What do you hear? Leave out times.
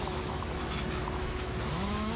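Wood chipper and Bobcat mini excavator engines running steadily as the excavator's grapple feeds brush into the chipper, the sound shifting a few times.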